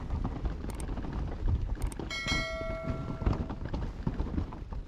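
Mountain bike riding down a rough trail: a steady rumble and rattle from the tyres and bike, with scattered knocks. About two and a half seconds in, a high ringing squeal lasts about a second.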